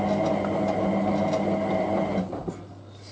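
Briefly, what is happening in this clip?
Hotpoint 9530W washing machine's drum motor turning the drum through a wash tumble of wet towels during the hot main wash.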